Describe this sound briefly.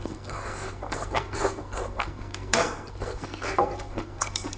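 Close-miked eating: chewing and slurping chewy spicy jjolmyeon noodles and pork-belly rolls, with chopsticks clicking against the dishes.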